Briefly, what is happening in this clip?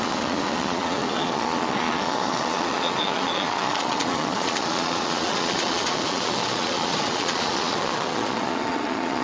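Helicopter engine and rotor noise heard inside the cockpit: a loud, steady drone with a constant hum.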